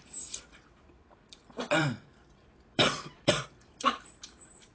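A man coughing several times after a mouthful of food went down the wrong way: one strained cough about two seconds in, then three sharp coughs in quick succession.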